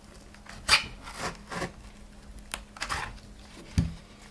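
Small pocket-knife blade cutting through a plastic blister pack and its card backing: scattered short scrapes and crackles, the sharpest a little under a second in. A dull knock comes about four seconds in.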